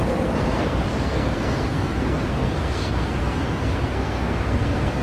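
Wind buffeting the microphone: a steady low rumble, with a few faint high chirps and a light click near the end.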